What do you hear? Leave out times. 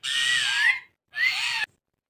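Indian ringneck parrots screeching: four loud, harsh squawks with gliding whistle-like tones running through them.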